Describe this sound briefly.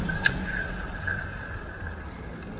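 Bicycle ride noise.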